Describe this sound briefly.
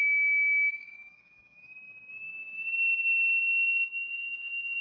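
A shrill pure test tone driving a square Chladni resonance plate, rising slowly in pitch in small steps.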